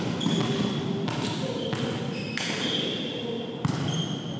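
A volleyball being hit and bouncing on a hardwood gym floor: several sharp smacks that echo through the hall, with short high sneaker squeaks in between.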